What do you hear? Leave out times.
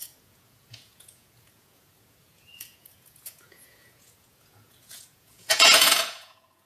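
Craft tools handled on a plastic cutting mat: short knocks and scrapes.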